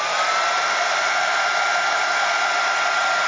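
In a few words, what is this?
heat gun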